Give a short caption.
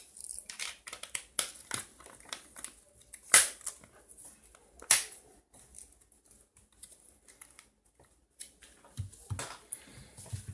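Irregular series of sharp plastic clicks and snaps from an Alcatel One Touch Pixi 3 smartphone being reassembled by hand: the battery seated and the back cover's clips snapped onto the housing.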